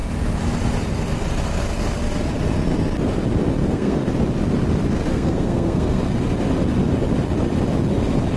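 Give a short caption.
Royal Enfield Interceptor 650's parallel-twin engine running steadily at riding speed, heard from the rider's seat mixed with wind rush on the microphone.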